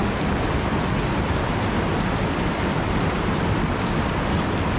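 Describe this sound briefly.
Fast mountain stream rushing over rocks and a small cascade: a steady, even wash of white water.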